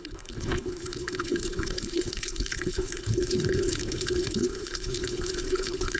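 Water noise heard through a camera held underwater on a coral reef: a muffled, steady wash with many scattered sharp clicks and crackles.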